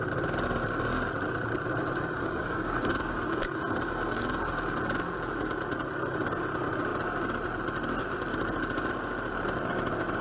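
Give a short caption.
Vintage trials motorcycle engine heard close up from on board, running at low speed through a trials section.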